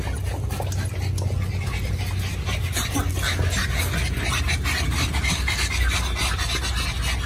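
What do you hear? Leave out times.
American Bully puppies panting close by.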